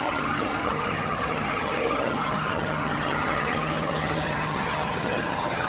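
Loud, steady din of a ship's engine-room machinery running, diesel engines with a constant hum under a wash of mechanical noise. A deeper hum grows stronger near the end.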